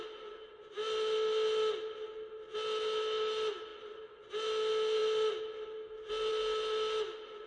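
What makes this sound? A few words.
whistle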